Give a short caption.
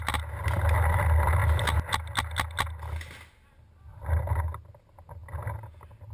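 Paintball markers firing in quick strings of sharp pops, in several bursts, over a rough rumbling noise that comes and goes.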